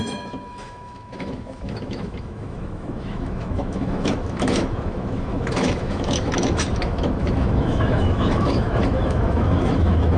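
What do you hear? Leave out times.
DÜWAG Kurbelwagen tram picking up speed.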